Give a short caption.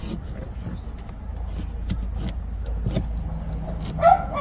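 Plastic clicks and rattles as a car's fuse box cover is pried open with a plastic trim tool.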